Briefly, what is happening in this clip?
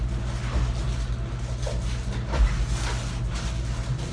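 Light clicks and rustling of hands handling dental handpieces and their hoses at a dental delivery unit, over a steady low hum.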